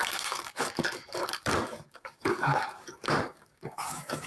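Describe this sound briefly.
A taped cardboard shipping box being torn open: packing tape ripping off in irregular rasps, with cardboard flaps scraping and crinkling as they are pulled apart.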